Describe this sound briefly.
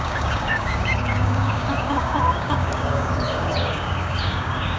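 Backyard chickens and ducklings foraging.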